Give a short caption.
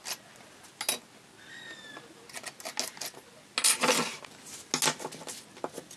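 Wood-shop layout handling sounds: pine boards knocked and slid on a wooden workbench, a pencil scratching marking lines, and a steel square set down on the wood.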